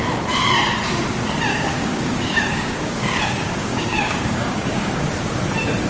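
A series of short, high-pitched animal calls, repeated every half second to a second and growing fainter.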